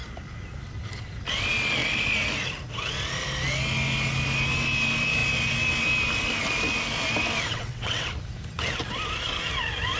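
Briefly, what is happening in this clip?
Traxxas TRX-4 crawler on Traxx tracks driving, its electric motor and single-speed drivetrain whining in several runs with short pauses between.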